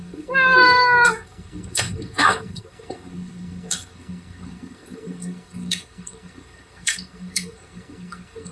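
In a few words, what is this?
cat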